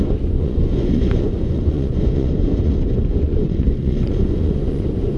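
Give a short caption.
Wind buffeting a helmet-mounted camera's microphone at speed on a mountain-bike descent: a loud, steady low rumble with tyre and trail noise underneath.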